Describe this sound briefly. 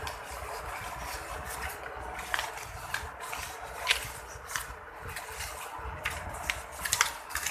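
Sheets of paper being handled and shuffled close to a clip-on microphone: irregular rustles and crinkles, over a low steady hum.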